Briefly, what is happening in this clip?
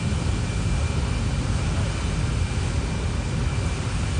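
Drag-racing jet truck's jet engine running steadily: a deep rumble under a steady high whine, with the truck still at the line and not yet launched.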